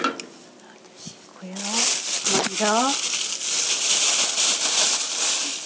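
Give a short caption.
Two sharp knocks as a frying pan is set on the gas stove's grate.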